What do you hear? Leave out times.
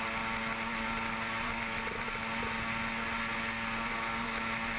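Kawasaki ZX-6R 636 inline-four engine at high revs under wind rush, on board the motorcycle.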